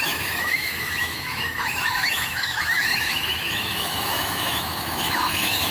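Several large-scale electric RC trucks running together on a dirt track: a high-pitched whine from their motors and drivetrains that wavers up and down with the throttle, over a hiss of tyres on dirt.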